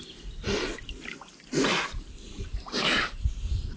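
A swimming dog breathing hard, with three short, sharp puffs of breath a little over a second apart.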